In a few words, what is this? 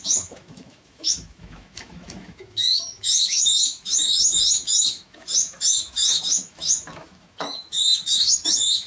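finch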